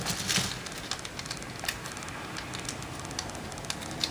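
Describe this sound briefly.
Origami paper crackling and rustling as it is folded and creased by hand, in many small crackles.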